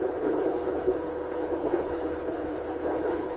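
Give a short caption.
KRDI diesel multiple unit heard from inside its driver's cab while under way: a steady running rumble of engine and wheels on the rails.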